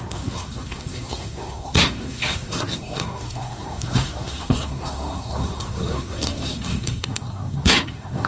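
Large kitchen knife chopping through fish into a wooden chopping board, giving sharp knocks: two loud ones, about two seconds in and near the end, with lighter taps between. Chickens cluck in the background.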